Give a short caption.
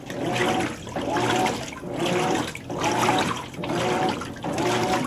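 Hotpoint HTW240ASKWS top-load washer agitating a tub full of water and clothes.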